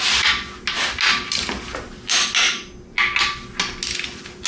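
Torque wrench on an engine block's main bearing cap bolts: a series of sharp metallic clicks, about nine, spaced irregularly, some ringing briefly. These are the bolts being re-checked at 45 ft-lb torque after new main bearings were fitted.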